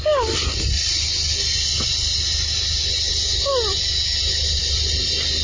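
Steady high-pitched hiss of forest insects, with two short falling calls, one about half a second in and another about three and a half seconds in.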